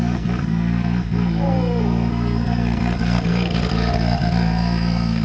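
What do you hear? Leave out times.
A motor vehicle engine running loudly and steadily.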